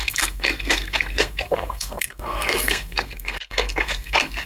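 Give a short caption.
Close-miked chewing of crunchy sauced fried chicken: a quick, irregular run of crisp crunches and wet mouth sounds as the batter breaks up.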